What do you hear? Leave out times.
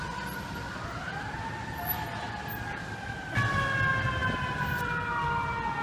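Fire engine siren wailing as an FDNY engine passes. Each wail rises quickly.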